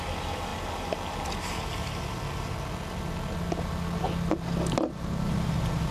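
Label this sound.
engine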